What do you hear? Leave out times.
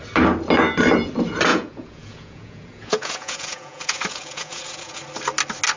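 Rusted steel firefighter helmet being scrubbed and wiped, with metallic clinks.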